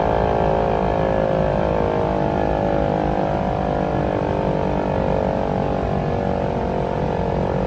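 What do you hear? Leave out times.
American Signal T-121 outdoor warning siren winding down.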